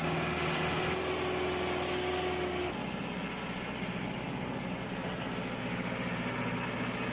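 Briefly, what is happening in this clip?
Massey Ferguson 385 tractor's diesel engine running hard under heavy load, hauling a trailer piled with sugarcane through deep sand.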